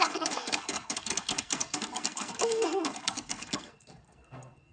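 Wire whisk beating thin crepe batter in a stainless steel bowl, a rapid, even clicking of the wires against the metal as the batter is whisked smooth of lumps. The whisking stops about four seconds in.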